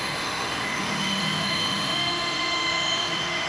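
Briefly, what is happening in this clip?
Electric angle grinder fitted with a polishing pad, running steadily with a high whine while it buffs a glass pane with polishing compound, the pad rubbing on the glass.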